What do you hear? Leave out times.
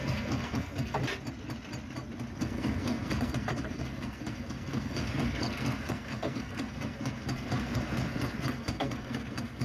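Heavy crushing-plant machinery at a jaw crusher running steadily with a low engine-like drone, with a few sharp knocks now and then.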